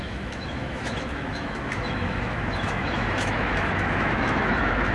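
Street traffic noise growing steadily louder, with a few faint clicks.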